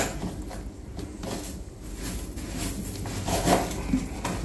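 Aquarium gravel shifted by hand inside a glass tank: scattered soft clicks and rattles, a little stronger near the end.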